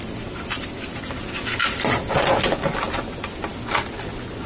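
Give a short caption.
Stiff clear plastic clamshell packaging and a small zip-lock bag being handled: scattered clicks, taps and brief crinkles of plastic.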